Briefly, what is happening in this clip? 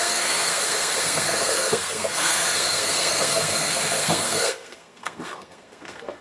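Cordless drill boring a large bit through the wooden cabinet bottom.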